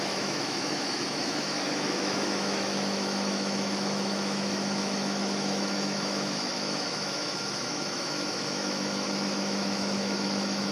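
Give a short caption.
Stainless-steel colloid mill running, its high-speed rotor and stator grinding a paste: a steady motor whine over a low hum.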